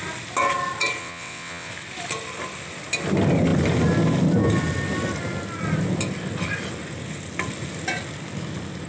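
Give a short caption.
Diced potatoes and sliced onions sizzling in oil in a wok (kadai), stirred with a spatula that clicks and scrapes against the pan now and then.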